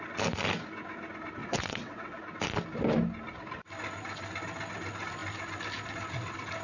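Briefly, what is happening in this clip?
Electric arc welder striking short tack welds on a thin steel rod frame.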